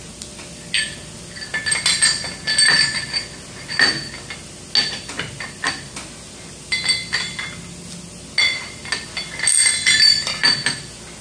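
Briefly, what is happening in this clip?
Steel bolts clinking against each other and against the pump motor's stainless-steel top flange as they are set in and threaded by hand: a run of irregular light metallic clinks and taps.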